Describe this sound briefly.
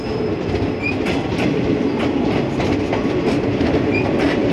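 Yellow electric multiple-unit train, Okayama depot set A03, approaching and passing close by. Its wheels click over rail joints and points, with short high squeals.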